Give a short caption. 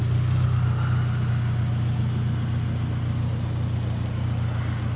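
Honda S2000's 2.0-litre four-cylinder idling steadily through a Berk high-flow cat and Invidia N1 cat-back exhaust, a loud, even low drone with no revving.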